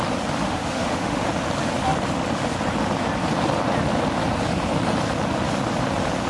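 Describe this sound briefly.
Steady wind noise on the microphone over rushing water and the running outboard motor of a small boat under way at speed.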